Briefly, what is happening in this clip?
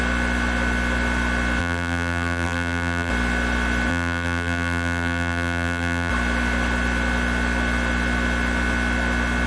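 Steady electrical hum made of several fixed tones.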